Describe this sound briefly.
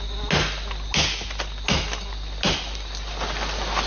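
A blade chopping into green saplings.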